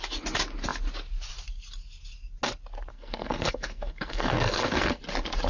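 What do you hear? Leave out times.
Close-miked mouth sounds of eating somen noodles: soft wet clicks and chewing.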